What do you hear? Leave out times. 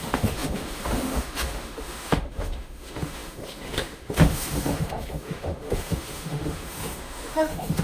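A cardboard mattress box is pushed and slid up carpeted stairs: cardboard scraping and rubbing, with irregular thumps.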